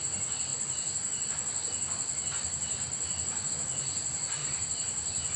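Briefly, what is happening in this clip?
Insects chirring.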